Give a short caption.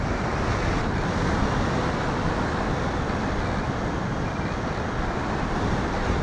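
Steady rush of wind over an onboard camera's microphone in flight, with no engine tone.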